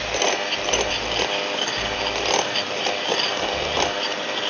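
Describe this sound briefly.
Electric hand mixer running in a glass bowl, its beaters creaming butter and lumpy brown sugar, with scattered knocks as lumps and beaters strike the bowl.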